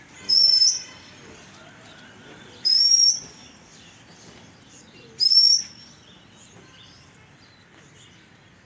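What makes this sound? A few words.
human whistle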